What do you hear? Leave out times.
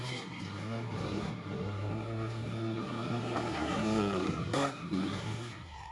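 A car engine held at high revs with tires squealing, as in a burnout or donuts. Late on the revs drop briefly and climb again.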